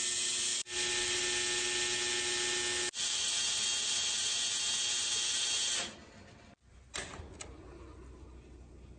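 1953 Westinghouse automatic washing machine running with a faint, steady hum and whir that falls away about six seconds in. A single sharp click follows about a second later.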